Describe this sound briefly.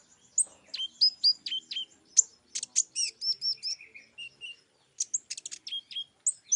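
Copper-throated sunbird (kolibri ninja) singing: a long, varied run of rapid high chirps, quick sweeping notes and trills, with a few short buzzy bursts.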